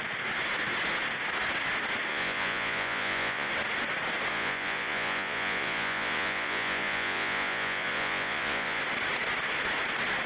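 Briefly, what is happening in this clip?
Heavy hailstorm: hailstones pelting down in a dense, steady roar that does not let up.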